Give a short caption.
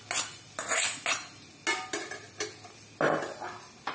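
A spoon stirring and scraping food in a small black wok over a gas flame, with a light sizzle of frying.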